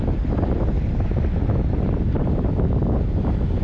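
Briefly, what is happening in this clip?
Wind rumbling on the camera microphone while riding a bicycle.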